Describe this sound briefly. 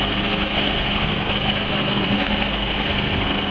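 Homemade bawad outboard mud motor engine running at a steady, even speed.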